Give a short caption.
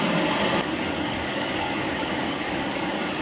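Dog grooming blow dryer running, a steady rush of air with a faint motor whine.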